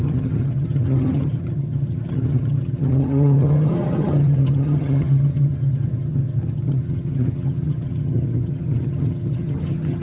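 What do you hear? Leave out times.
Volkswagen Golf GTI's four-cylinder engine heard from inside the cabin, revving up and dropping back again and again as the car is driven through bends and gear changes on a snowy road.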